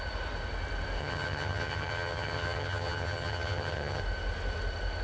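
Diesel freight locomotives running: a low, uneven rumble with thin, steady high whines above it.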